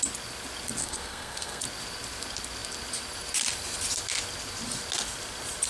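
Small metal parts clicking and tapping as the metering lever and inlet needle are worked out of a Tillotson HS carburetor with small tools and set down on cardboard; a handful of light clicks, the loudest about three seconds in. The needle is coming out for inspection because it leaked under a pressure test.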